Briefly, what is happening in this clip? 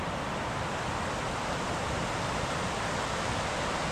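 Fast-flowing river in full spate rushing steadily.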